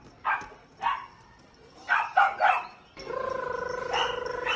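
Beagle puppies yipping: five short, sharp high yaps in the first three seconds. After that comes a steady, high held whine lasting over a second, with two more yaps over it near the end.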